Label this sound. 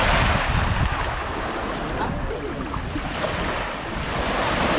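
ocean waves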